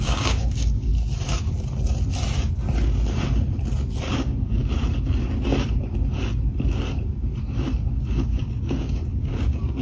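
A bite into a chunk of freezer frost at the start, then chewing it: a crisp, squeaky crunching made of many small irregular crackles, close to the microphone. A steady low hum runs underneath.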